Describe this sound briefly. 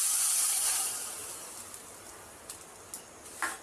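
Hot tadka (spiced tempering oil) sizzling as it is poured from a small pan onto yogurt.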